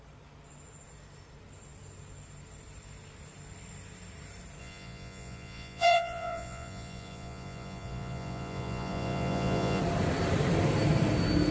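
A CP class 5600 electric locomotive, hauling a passenger train, gives one short horn blast about halfway through as a driver's greeting to the trackside. Around it, the rumble of the train grows steadily louder as it approaches, and it is loudest as the train passes close by near the end.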